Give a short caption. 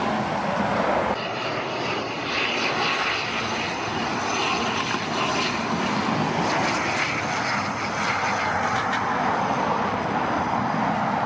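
Airliner engines at close range. An Airbus A320's jets roar at takeoff.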